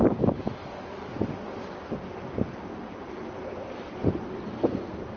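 Wind buffeting the microphone in several short, irregular gusts over a steady rush of wind and water.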